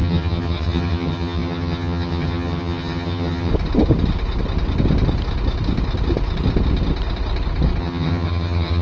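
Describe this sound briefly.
Vehicle engine idling with a steady low rumble.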